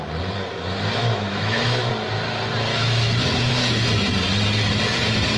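Off-road 4x4's engine revving unevenly as it works over rough rock, the revs rising and falling and growing louder from about two and a half seconds in.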